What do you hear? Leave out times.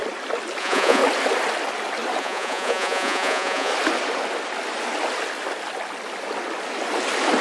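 Water washing in gentle swells.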